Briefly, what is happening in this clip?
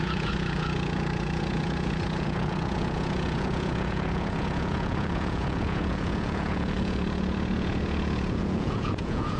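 Rental kart engine running under load, heard on board, its pitch rising and falling as the driver accelerates and lifts for corners.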